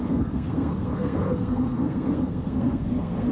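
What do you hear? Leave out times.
Yamaha SuperJet stand-up jet ski running at speed, its engine note wavering, over the rush of water spray off the hull.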